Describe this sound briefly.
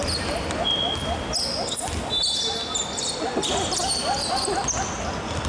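Basketball play on an indoor hardwood court: sneakers squeaking again and again in short high chirps, with the ball being dribbled, in a large echoing hall.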